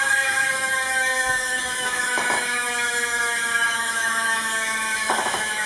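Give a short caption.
Chris King ISO rear hub freewheeling on a spinning wheel: its freehub ratchet makes a loud, high-pitched buzz that slowly drops in pitch as the wheel coasts down.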